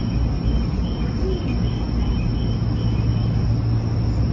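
Steady low hum from 209-series electric trains idling at the platform, with insects chirping in short, high, repeated calls over it.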